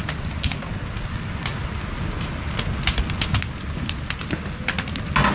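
Wood fire crackling and popping under a large cooking pot, over a low rumble. Near the end a ladle dips into the boiling liquid in the pot and sloshes it.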